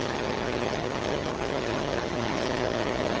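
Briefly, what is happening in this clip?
Intercity coach running at speed, heard from inside the cab: a loud, steady engine drone over road and wind noise.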